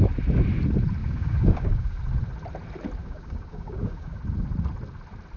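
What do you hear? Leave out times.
Wind buffeting the microphone on an open boat.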